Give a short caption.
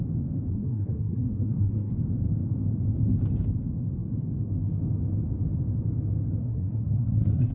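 Cabin noise inside a Honda Element driving along a paved road: a steady low rumble of tyres and engine.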